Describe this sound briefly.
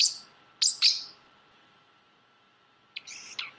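Pacific parrotlet chirping in short, sharp, high calls: two faint ones early.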